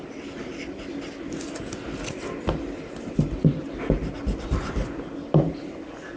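Pencil writing on a sheet of paper: faint scratching, with several sharp little taps of the pencil between about two and a half and five and a half seconds in, the loudest near the end.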